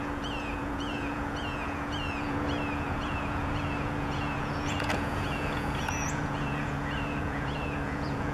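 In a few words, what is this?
hawk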